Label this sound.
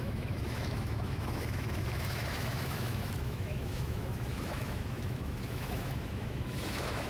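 ocean waves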